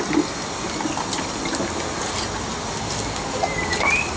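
Small splashes and trickling of water as a child's hands dabble in a plastic bucket, with faint knocks of plastic, and a brief rising squeak near the end.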